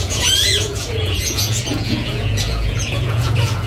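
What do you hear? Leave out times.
Caged birds calling.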